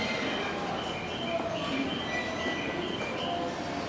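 Tōkaidō Line electric commuter train braking to a halt at the platform, with short high-pitched brake squeals recurring over its rumble as it slows.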